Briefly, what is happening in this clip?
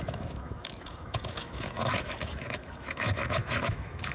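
Steel flat pry bar worked under three-tab asphalt shingles to break their seal and pry at the roofing nails: irregular scraping with sharp metal clicks and knocks.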